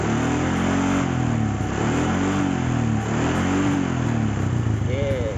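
Honda Supra X125's 125 cc single-cylinder four-stroke engine revved up and back down three times, with the cluster in neutral.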